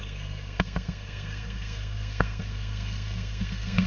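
Small open canal boat's motor running steadily at cruising speed, a low even hum with water washing past the hull. A few sharp knocks: three close together about a second in and one more a second and a half later.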